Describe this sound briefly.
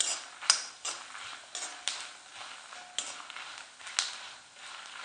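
Food frying with a steady sizzle in a pan while a utensil stirs and scrapes it, with many quick clinks against the pan.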